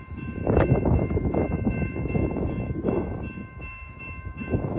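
Intermodal freight train passing over a grade crossing: a rumble with irregular loud clanks from the cars on the rails. A steady high ringing with small regular breaks runs over it, typical of a crossing signal bell.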